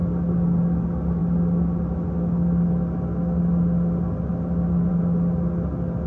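Airliner cabin noise in the climb after takeoff: the engines' steady drone, a strong constant low hum with a fainter higher tone over the rush of airflow.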